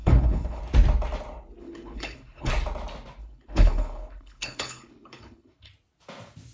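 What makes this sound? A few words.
table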